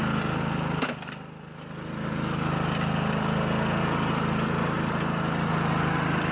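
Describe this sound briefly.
Yard King lawn mower's four-stroke Chonda (Honda-copy) engine being pull-started. A short burst comes as the cord is pulled.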